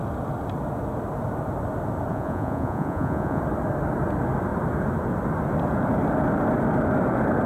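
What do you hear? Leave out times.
Boeing 747-400's four jet engines on final approach: a steady rumble with a faint whine that grows steadily louder as the airliner comes nearer.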